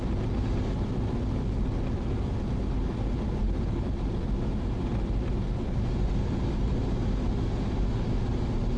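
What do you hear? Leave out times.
Car interior noise while driving: steady engine and tyre-on-road noise, mostly low in pitch and even throughout.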